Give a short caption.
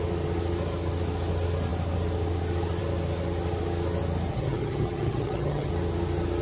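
A ferry's engine running steadily with a constant low drone, with an even hiss over it.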